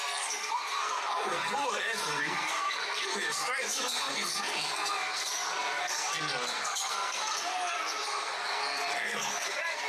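Game sound from a basketball game in a gymnasium: a ball bouncing on the hardwood court and many short sneaker squeaks, over crowd voices echoing in the hall.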